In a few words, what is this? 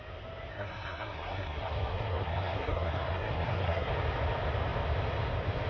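jet engine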